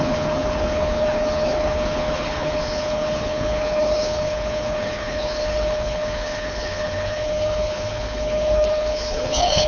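A steady mechanical whir with one constant high-pitched hum running through it, with faint short high chirps every second or so.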